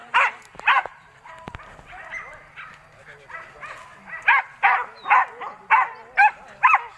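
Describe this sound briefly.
A pack of hunting dogs barks and yelps almost without pause in a fast, overlapping chorus, with a few drawn-out yelps among the barks.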